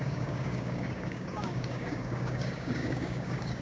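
Motorboat engine running at a steady cruise, a constant low hum under the wash of water and wind.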